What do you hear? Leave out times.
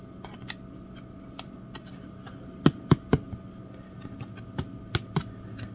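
Light plastic clicks and taps from a sleeved trading card being slid into a rigid plastic top loader.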